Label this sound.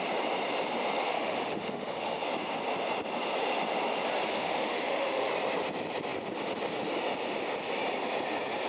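freight train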